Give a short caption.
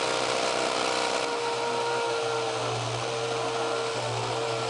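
Makita XPH07 18V brushless hammer drill drilling in hammer mode at speed 2 with a 7/8-inch bit, larger than its rated capacity, so it runs under heavy load with a steady whine.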